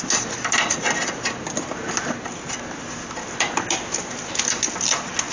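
Irregular light clicks and taps of hand tools working loose transmission line fittings, with the sharpest click a little past three and a half seconds in.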